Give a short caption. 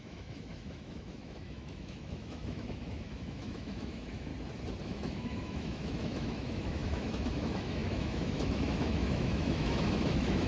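Empty covered hopper cars of a freight train rolling past, their wheels clacking over the rail joints.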